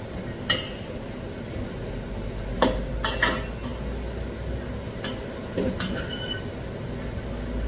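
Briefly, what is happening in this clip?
A metal wok spatula stirring sliced mushrooms in a steel wok, clinking and scraping against the pan at irregular moments, about a dozen times. A steady frying sizzle runs underneath.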